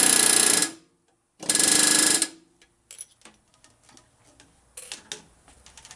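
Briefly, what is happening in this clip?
Serdi 100 machine's spindle spot-facing the top of a freshly installed intake valve guide in a Mopar 318 cylinder head, trimming the guide to length.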